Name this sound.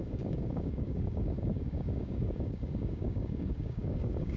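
sewing machine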